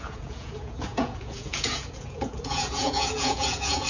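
A file scraping in quick, rhythmic strokes along a heat-treated high carbon steel knife blade, beginning about two-thirds of the way in after a light knock about a second in. This is a file test of the blade's hardness.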